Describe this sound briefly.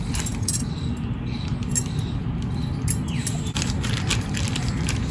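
Plastic zip-top bag crinkling and rustling as it is handled and pressed flat by hand to push the air out.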